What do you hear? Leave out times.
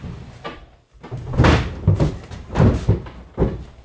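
A series of irregular knocks and bangs of old wooden furniture being handled and broken up.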